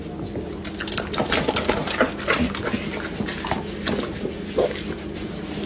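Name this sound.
chicken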